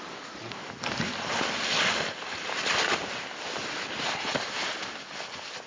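Gloved hands and boots scraping and packing deep powder snow, with rustling of snow clothing: a run of hissing, crunching scrapes with a few sharp crunches, loudest in the middle.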